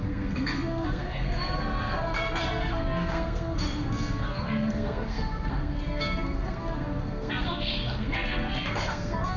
Taipei city, Taiwan - In the restaurant
Shilin District, Taipei City, Taiwan, November 2012